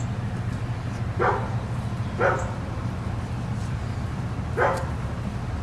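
A dog barking: three short single barks a second or two apart, over a steady low hum.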